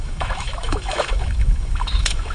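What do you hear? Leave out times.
Wind buffeting the microphone.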